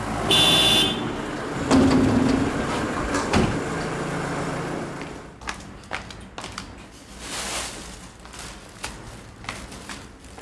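Indoor handling noises and a door, then a run of light, irregular footsteps and knocks that grow fainter.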